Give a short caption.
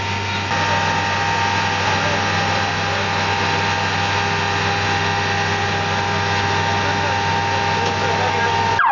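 A steady drone with several held tones.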